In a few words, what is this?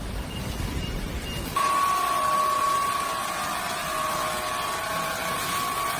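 factory machinery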